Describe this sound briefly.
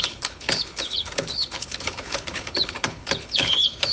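A brood of baby chicks peeping steadily: many short, high peeps overlapping one another, with scattered light taps and rustling underneath.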